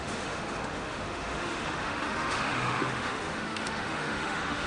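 Jet boat running at speed on the water, its engine and churned wake making a steady, loud rushing noise.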